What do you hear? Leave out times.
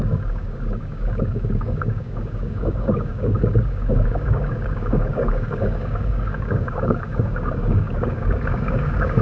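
Water rushing and splashing along the hulls of a Hobie Tandem Island trimaran under sail, with wind buffeting the microphone.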